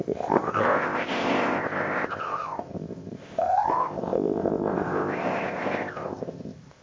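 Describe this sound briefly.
Skiing or snowboarding down through deep powder snow.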